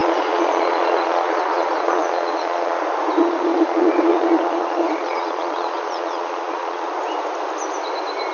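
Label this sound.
drone propeller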